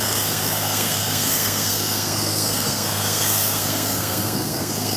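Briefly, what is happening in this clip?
Steady outdoor hiss over a low, even engine hum, with no distinct knocks or clanks.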